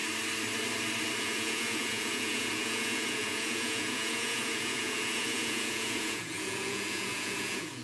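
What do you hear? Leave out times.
Electric countertop blender running at speed.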